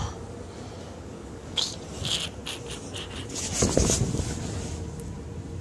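Handling noise: rustling and a soft bump as the camera is moved about among blankets, with a faint steady hum underneath.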